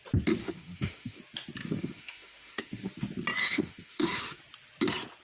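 Metal spoon and fork stirring and scraping noodles in a ceramic bowl, with a run of sharp clinks against the bowl's side.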